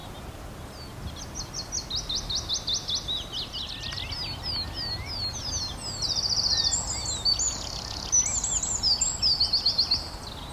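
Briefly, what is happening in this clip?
Songbirds singing, with many quick repeated trills.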